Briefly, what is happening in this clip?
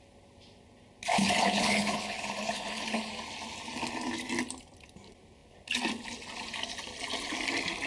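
Cold water pouring and splashing into a plastic fermenter of wort, in several stretches that start and stop abruptly.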